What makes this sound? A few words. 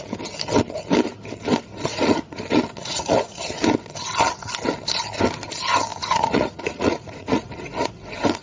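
ice chewing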